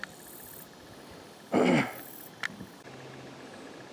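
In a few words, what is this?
pouring water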